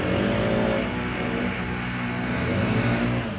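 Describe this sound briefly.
Backpack leaf blowers running, their engine pitch swaying up and down as the throttles are worked, over a steady low engine hum.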